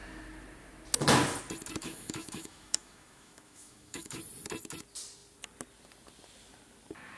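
Indoor handling noises: a loud knock about a second in, followed by scattered clicks, clinks and short clatters.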